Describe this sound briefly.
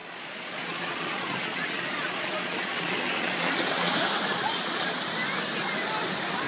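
Steady, loud rush of running and splashing water at a water park's slide and splash pool.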